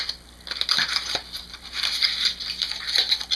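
Cardboard cosmetics packaging being handled: a MAC Fluidline box slid out of its sleeve and opened, with light rustling and scraping and a few sharp clicks in the first second and a half.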